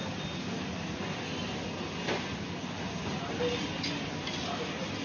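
Steady hiss of a lachha paratha frying in oil on a large iron tawa at a street stall, with a few sharp clinks of utensils and faint voices in the background.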